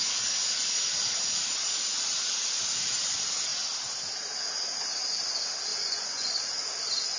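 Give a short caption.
Insects in a steady, high-pitched chorus, heard as an even hiss with no separate calls.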